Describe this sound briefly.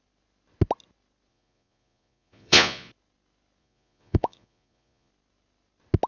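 Bubbles of fermentation gas breaking through the water of a plastic airlock: seven separate sounds with dead silence between, three brief fizzing bursts that die away and four quick plops that rise in pitch.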